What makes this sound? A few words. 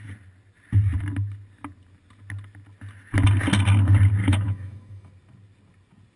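bicycle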